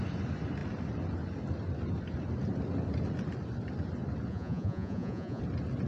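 Low, steady rumble of rolling thunder in a thunderstorm.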